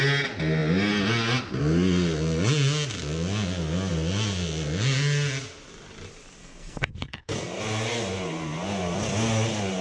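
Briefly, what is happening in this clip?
Dirt bike engines revving up and down over and over, the pitch climbing and dropping with the throttle and gear changes.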